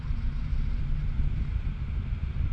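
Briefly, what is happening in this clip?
Wind rushing over a GoPro Hero3's microphone on a fast bicycle descent, a loud steady low rumble.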